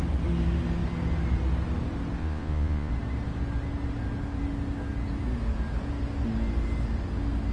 camions pathak flûte
a-l.s, r.g, e.v roms